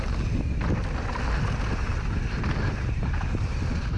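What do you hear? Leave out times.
Wind buffeting a GoPro Hero 8's microphone as a mountain bike rolls down a dry dirt trail, a steady low rumble mixed with the crunch of knobby tyres on dirt and short rattles over bumps.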